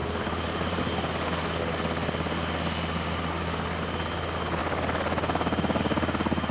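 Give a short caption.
NHIndustries NH90 twin-engine military helicopter running on the ground with its rotors turning: a steady high turbine whine over a low rotor drone, growing gradually louder.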